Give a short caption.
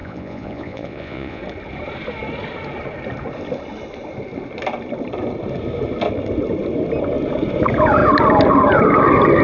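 Scuba diver's exhaled bubbles from the regulator, heard through an underwater camera housing.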